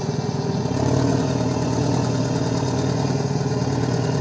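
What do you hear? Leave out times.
Hanomag D540E crawler bulldozer's diesel engine running steadily and loud as the dozer pushes earth with its blade.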